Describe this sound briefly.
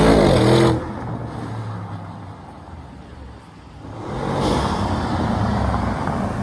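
Audi RS6 C8 twin-turbo V8 accelerating hard.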